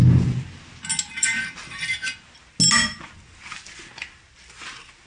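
Mercedes-Benz OM615 diesel cylinder head being handled on a workbench: a heavy thud as it is shifted, then light metallic clinks and, about two and a half seconds in, a sharp metal knock with a brief ring, followed by a few faint taps.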